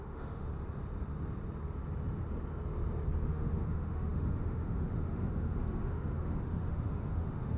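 Yamaha Fazer 250's single-cylinder engine running under way as the motorcycle picks up speed, mixed with a steady rush of wind noise; the sound gets louder about two and a half seconds in.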